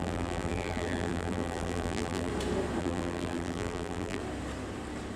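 JR Shikoku 2700 series diesel express railcar rolling slowly into the platform with its engines running, steady and low, with a few light clicks. The sound dies away near the end.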